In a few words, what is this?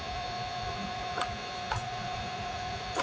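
electrical hum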